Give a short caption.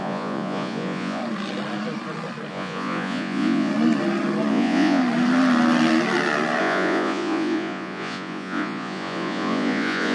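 Several motocross dirt bikes riding the track, their engines revving up and down continuously with pitches rising and falling as they pass.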